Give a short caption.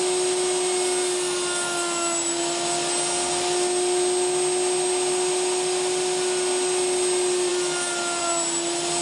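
Table-mounted electric router running steadily with a high whine, its pitch sagging briefly several times as the bit bites into the wood, cutting transverse decorative grooves across the edge of a pine shelf.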